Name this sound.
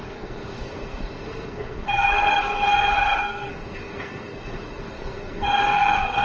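telephone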